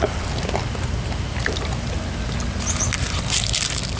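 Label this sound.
chewing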